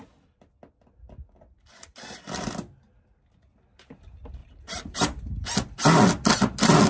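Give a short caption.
Cordless DeWalt impact driver driving screws up into plywood, in bursts.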